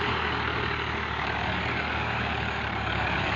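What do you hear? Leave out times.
Diesel engines of two Fiat tractors, a 640 and a 480, chained together in a tug-of-war and running hard under load.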